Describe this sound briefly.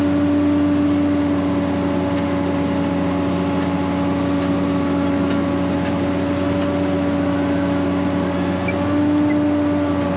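Tractor engine running steadily, heard from inside the cab, while it drives a feed mixer wagon unloading feed.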